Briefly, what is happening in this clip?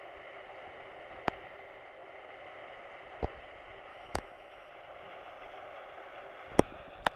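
A steady faint hiss with about a dozen sharp clicks scattered through it.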